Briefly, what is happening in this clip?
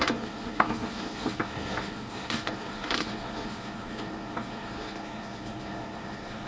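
Inside a JR 211 series 5000-number electric train car (KuMoHa 211-5009).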